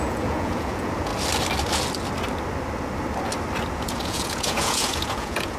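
Scattered light clicks and rustles of hand work as an oil can with a long spout is worked around a steam locomotive's rods and a rag is handled, over steady background noise.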